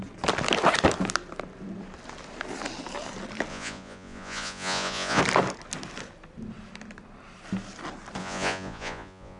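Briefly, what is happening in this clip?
Plastic shipping mailer bag crinkling and rustling in irregular bursts as it is opened by hand and boxed earphones are pulled out of it.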